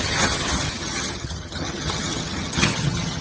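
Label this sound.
plastic wrap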